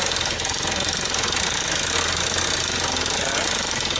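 A machine engine or motor running steadily, with a low hum and a fast, even pulsing.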